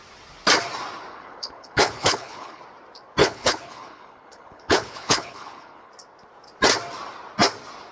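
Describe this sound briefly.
Gunshots at an outdoor range.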